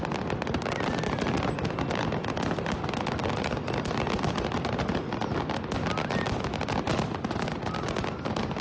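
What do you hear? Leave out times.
A large aerial fireworks display.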